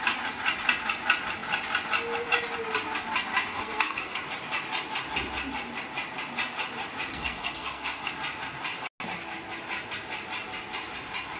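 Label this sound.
machine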